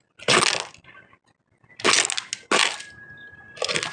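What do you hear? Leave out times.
Large bird hammering at seed on a bird feeder with its bill: about eleven sharp, loud knocks at uneven intervals.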